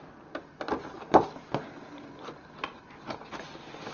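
Pages of a spiral-bound colouring book being turned by hand: a scatter of short paper clicks and taps, with a light rustle of the sheet near the end.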